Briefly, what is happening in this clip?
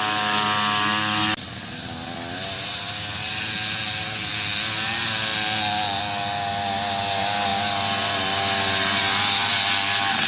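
Small, high-revving engines of off-road racing buggies running hard on a dirt track.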